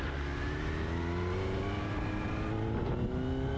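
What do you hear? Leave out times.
Kawasaki ZX-10R's inline-four engine through an Austin Racing aftermarket exhaust, on the move: the engine note climbs and drops several times as the bike accelerates and backs off.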